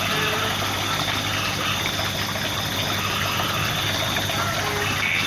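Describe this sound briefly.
Steady outdoor background noise: an even hiss with a low hum and a faint high-pitched steady tone, with no distinct event.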